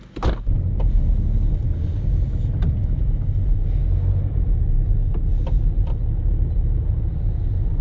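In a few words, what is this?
car engine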